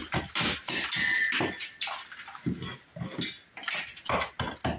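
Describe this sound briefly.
A hand hammer chipping into soft, damaged brick faces.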